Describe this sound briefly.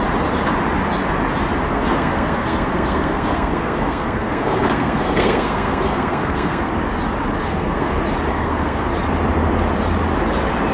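Small birds chirping in many quick, short high notes throughout, over a steady background rumble, with a low dove coo now and then.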